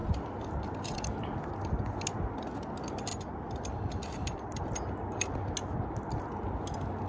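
Climbing hardware being handled: light metal clinks and a few sharp clicks over a steady background hiss.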